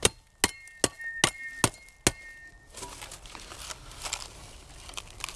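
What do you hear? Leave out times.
Sharp metallic knocks with a short ringing clink, about eight strikes at uneven spacing, on the corroded metal canister of a WWII German Wehrmacht gas mask as its bottom end is worked open.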